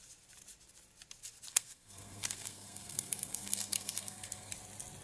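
Fellowes electric paper shredder, its paper-entry sensors just repaired, tested on a small sheet of paper. A sharp click about one and a half seconds in, then the motor starts with a steady hum and the cutters crackle through the paper for about three seconds.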